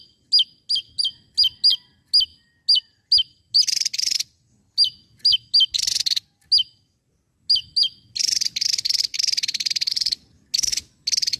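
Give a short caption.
Javan tesia singing.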